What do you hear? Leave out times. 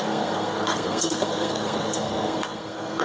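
A spoon tapping and clicking against a pan as litchi pulp is added to thickened milk.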